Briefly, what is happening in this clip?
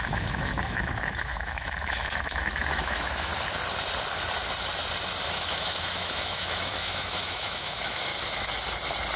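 Whole chicken sizzling and bubbling in a wok over a wood fire, a steady frying hiss with a couple of sharp clicks.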